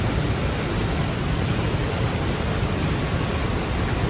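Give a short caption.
Steady rush of fast-flowing water.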